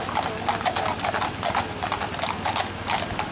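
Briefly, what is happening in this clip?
Horses' hooves clip-clopping on a tarmac road in a quick, steady stream as a two-horse carriage and a mounted horse pass.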